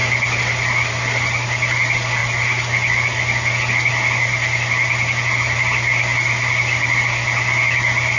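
A steady, high-pitched chorus of calling animals over a constant low hum.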